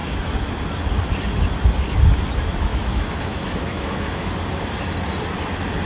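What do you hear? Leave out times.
Small birds chirping repeatedly: many short, high, downward chirps in loose clusters. Now and then low gusts of wind rumble on the microphone, the loudest sounds here.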